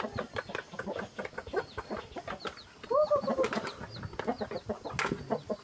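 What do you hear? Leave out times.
Chickens clucking as they feed.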